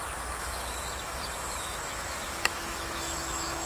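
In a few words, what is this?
RC airplane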